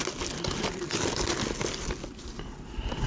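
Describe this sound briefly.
Cardboard trading-card boxes being handled and slid around, with plastic wrap rustling and tearing in irregular scrapes and a few sharp clicks.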